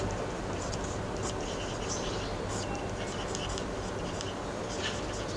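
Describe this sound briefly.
Pen writing on paper on a clipboard: faint, irregular scratching strokes, over a low steady background hum.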